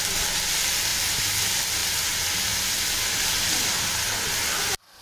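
Chopped banana flower and onions frying in sesame oil in a pan, a steady sizzle that cuts off suddenly near the end.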